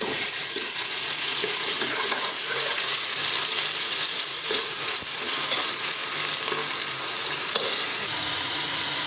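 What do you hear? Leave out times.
Sliced onions frying in oil in a metal pot.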